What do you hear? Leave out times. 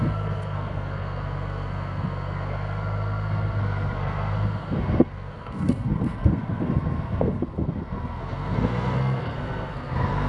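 Caterpillar 3406C inline-six turbo diesel in a Freightliner semi truck running, its engine speed rising and falling in steps again and again, with occasional knocks.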